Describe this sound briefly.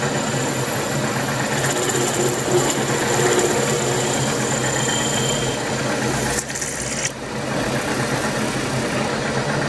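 Machine spindle motor running with a large twist drill cutting through a steel bar: a steady hum under a harsh grinding, chattering cutting noise.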